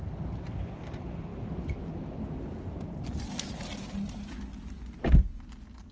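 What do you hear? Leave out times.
Ford Shelby GT350R being entered and started.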